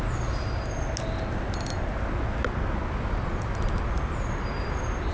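Outdoor ambience by a pond: a steady low rumble with faint bird chirps, and one sharp click about two and a half seconds in.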